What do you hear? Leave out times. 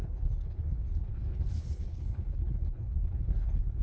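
2016 Mazda CX-5 driving slowly over a rough, overgrown dirt track, heard from inside the cabin as a steady low rumble of tyres and suspension, with sharp scrapes and snaps as brush and branches hit the body.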